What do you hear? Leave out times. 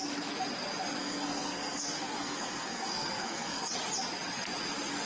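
Steady high-pitched insect drone from the surrounding vegetation.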